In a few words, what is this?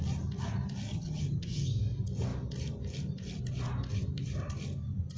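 file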